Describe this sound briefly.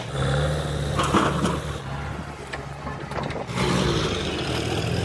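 Diesel engines of a JCB backhoe loader and a farm tractor running steadily while the backhoe loads mud.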